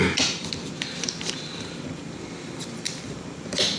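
A few small, sharp clicks and taps of fingers and a thin metal pry tool working on the internal parts of an opened MacBook Pro laptop, with the strongest click a little before the end.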